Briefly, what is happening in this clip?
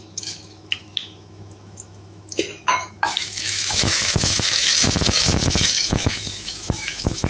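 Whole spices (bay leaf, fennel seeds, cardamom, cloves, cinnamon, peppercorns) frying in hot ghee in a pressure cooker. There are a few light clicks.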